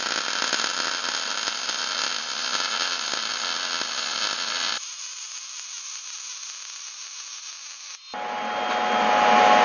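MIG welding arc on a Jasic MIG 160 set to 130 amps and 19.2 volts, crackling and hissing steadily while a fillet weld is run on 2 mm steel. About five seconds in it drops suddenly to a faint hiss. A few seconds later a steady whirring noise with a faint hum starts and runs to the end.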